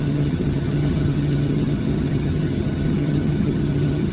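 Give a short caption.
Jet airliner engines running at a steady taxi hum, heard inside the cabin, with a thin steady high whine above it and occasional low thumps from the ride over the pavement.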